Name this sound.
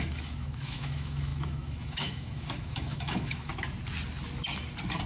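equipment handling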